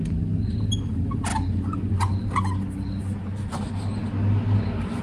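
Small clicks and faint squeaks of a screwdriver threading the float valve seat into the body of an Evinrude Big Twin 40 outboard carburetor, over a steady low hum.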